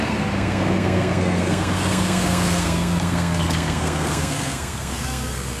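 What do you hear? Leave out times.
Heavy diesel engine of earthmoving machinery running under changing load, its pitch dropping and later rising again.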